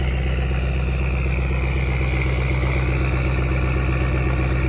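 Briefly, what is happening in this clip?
2019 Ford F-250's 6.7 L Power Stroke V8 turbo-diesel idling steadily soon after a cold start. It runs emissions-deleted on a 90 hp tune through a 4-inch race pipe, so the idle comes straight out the tailpipe unmuffled.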